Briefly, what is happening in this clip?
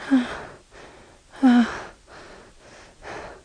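A man breathing hard and out of breath.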